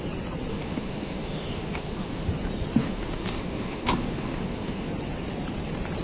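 Kitchen knife cutting into a raw green mango: a few scattered crisp clicks as the blade goes through the firm flesh, the loudest about four seconds in, over a faint steady hiss.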